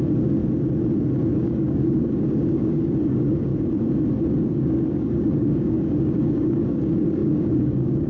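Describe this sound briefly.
Steady jet airliner cabin noise heard from a window seat over the wing.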